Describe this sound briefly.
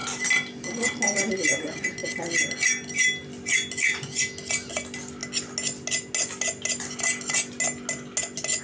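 Steel mortar and pestle (imamdasta) clinking and scraping as crushed ginger is knocked and scraped out of the steel mortar into a steel bowl.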